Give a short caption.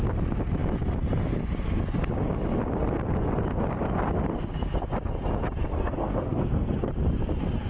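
Wind buffeting the microphone over a motorcycle's engine and tyre noise while riding at about 40 km/h, a loud steady rush heaviest in the lows.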